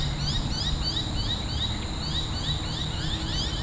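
A steady, regular run of short rising chirps from a calling animal, about three a second, over a low rumble.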